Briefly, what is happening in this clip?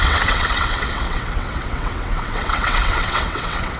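Shallow river water rushing. Repeated swells of splashing come from a hooked salmon thrashing at the surface as it is brought to the bank.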